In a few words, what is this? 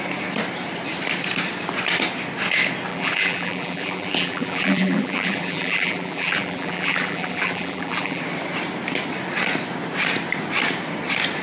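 playing cards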